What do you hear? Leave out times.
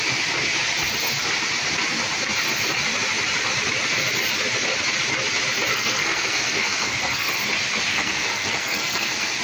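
Paper boat-tray forming machine running at production speed, about 130 sheets a minute: a loud, steady, dense machine noise from its feeder, belts and rollers.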